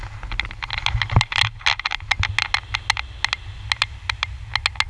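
Wind buffeting an action camera's microphone during a parasail ride: a steady low rumble with rapid, irregular crackling clicks over it.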